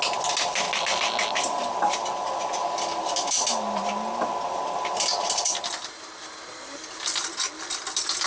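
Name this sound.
PC parts handling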